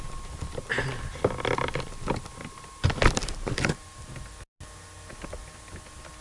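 Computer keyboard keys tapped in irregular clicks, with a louder cluster about three seconds in, then fewer, fainter clicks. A faint steady tone hums underneath.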